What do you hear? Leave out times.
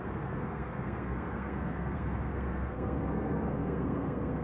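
Steady cabin noise of an Airbus A320-214 in cruise: a low drone from its CFM56 engines under the rush of air past the fuselage.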